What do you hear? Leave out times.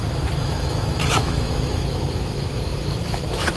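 Forest ambience: a steady drone of insects over a low rumble.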